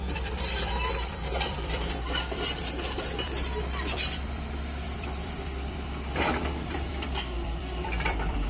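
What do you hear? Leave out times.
JCB crawler excavator's diesel engine running steadily under load as it digs and loads soil, a loud low drone throughout.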